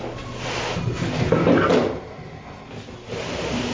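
A sheet of case foam and a 50-pound weight plate being shifted and pushed on a table: rubbing, scraping handling sounds for about two seconds, a short lull, then more near the end.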